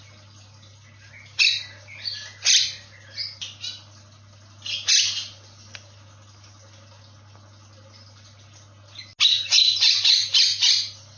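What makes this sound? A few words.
myna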